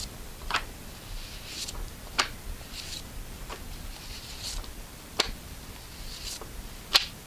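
Vintage newsprint comic books being flipped through by hand: paper covers swish and rustle as each book slides off the stack, with four sharp paper snaps, the loudest near the end.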